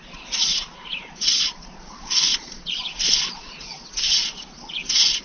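A high, buzzy animal call repeated steadily about once a second, six times.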